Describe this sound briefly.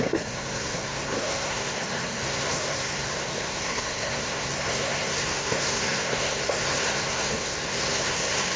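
Ground fountain firework spraying sparks with a steady hiss.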